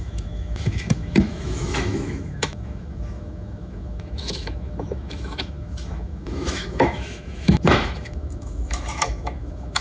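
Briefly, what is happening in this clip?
Small steel parts and tools being handled on a wooden bench while setting up a watchmaker's lathe.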